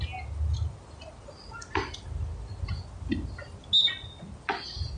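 Near-quiet outdoor scene: a low rumble with a few faint sharp knocks and clicks, the loudest about four seconds in.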